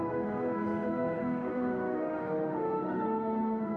Canesianum Blasmusikkapelle Mariahilf/St. Nikolaus, vogelweide, waltherpark, st. Nikolaus, mariahilf, innsbruck, stadtpotentiale 2017, bird lab, mapping waltherpark realities, kulturverein vogelweide